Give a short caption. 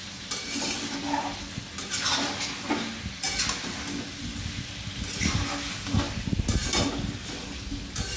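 Potatoes with whisked yogurt and spices sizzling in a steel kadai while a metal spatula stirs and scrapes them, with sharp clinks of metal on the pan.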